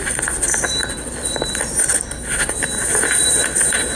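Handling noise on a handheld phone's microphone as it is grabbed and jostled: irregular clicks, knocks and rubbing over a steady hiss.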